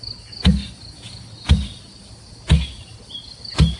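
Four dull, heavy thuds evenly spaced about a second apart, a hoe chopping into soft soil, over a steady high chirring of insects.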